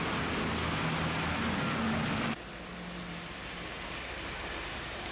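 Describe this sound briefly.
Heavy diesel trucks passing on a wet road: engines running under a steady hiss of tyre spray and rain.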